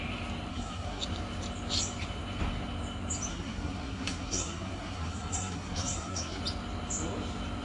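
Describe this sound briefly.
Small birds chirping in short, high, rapidly repeated notes over a steady low hum.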